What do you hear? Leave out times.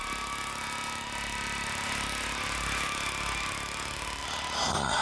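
Eerie sustained drone of several held high tones from a horror film score.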